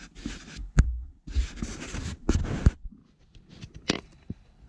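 Handling noise: a few sharp knocks with short stretches of rustling and brushing between them, quieter ticks near the end.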